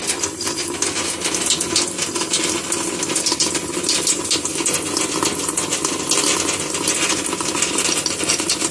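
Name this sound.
water tap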